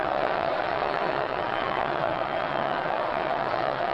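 Football stadium crowd making a steady noise of many voices.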